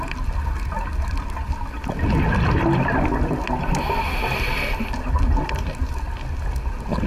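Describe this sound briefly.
A scuba diver breathing through a regulator underwater: a hissing inhale alternating with a bubbling exhale.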